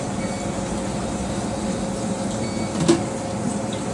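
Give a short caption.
Kitchen tap running into a steel sink while greens are rinsed in a plastic colander.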